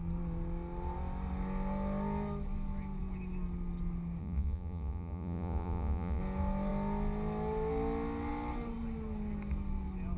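Ferrari F430 Scuderia's 4.3-litre V8, heard from inside the cabin under hard acceleration. The revs climb for about two and a half seconds and drop, climb again from about five seconds in, then fall away near the end. Heavy road and wind rumble runs underneath.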